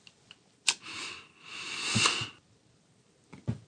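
Asthma inhaler being used: a sharp click about a second in, then breathy hissing through the mouthpiece, the second breath longer. A couple of faint clicks follow near the end.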